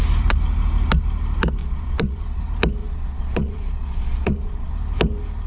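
Small sledgehammer striking a steel chisel against a septic tank's concrete lid: eight sharp metallic blows, a little under one a second and slowing slightly, over a steady low engine hum. The concrete lid on the outlet side is corroded and falling apart, typical of deterioration from hydrogen sulfide gas, and is being chipped loose.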